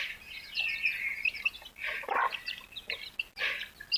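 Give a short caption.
Chicks peeping in quick short chirps, with a few louder, lower calls mixed in.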